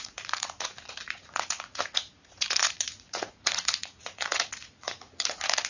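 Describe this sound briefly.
Thin clear plastic protective wrap crinkling as it is handled and pulled off a 1/6-scale action figure's legs and boots, an irregular run of sharp crackles.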